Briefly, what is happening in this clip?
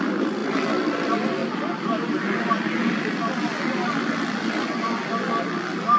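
Motocross dirt bike engines running hard around the track, several bikes revving and easing off in turn, with a voice mixed in throughout.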